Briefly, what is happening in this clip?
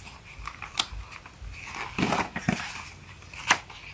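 Pages of a picture book being handled and turned: faint paper rustling with a few sharp clicks.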